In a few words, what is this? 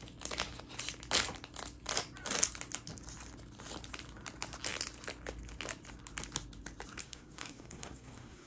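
plastic wrapper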